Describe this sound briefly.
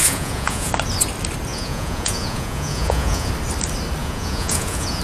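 Outdoor ambience: small birds giving short, high, downward-sliding chirps now and then over a steady low background rumble.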